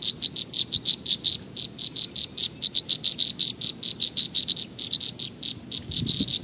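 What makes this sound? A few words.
insect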